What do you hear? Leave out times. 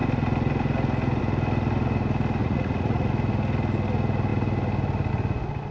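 ATV engine running as it climbs a rocky trail, the throttle rising and falling.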